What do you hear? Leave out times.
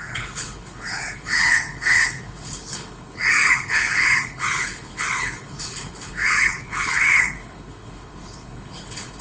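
House crows cawing in quick runs of harsh calls.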